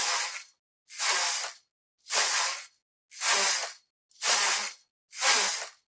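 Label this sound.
knitting machine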